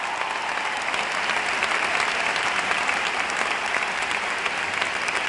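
A large arena crowd applauding: dense, steady clapping from thousands of hands.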